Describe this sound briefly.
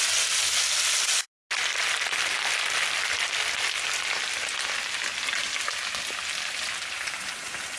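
Minced meat sizzling in a frying pan on a portable gas stove.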